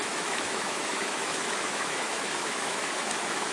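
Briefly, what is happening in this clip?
Small mountain stream cascading down rocks: steady rushing water.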